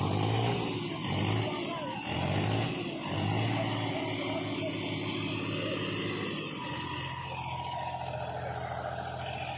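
Diesel engine of a 295 DI Turbo tractor revving in several surges, then running steadily, as it drives the hydraulic tipper to raise the loaded trolley and dump the earth.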